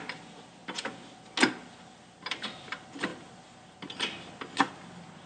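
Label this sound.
hydraulic jack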